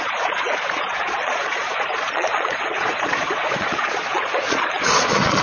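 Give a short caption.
Steady trickling, bubbling water in an aquarium.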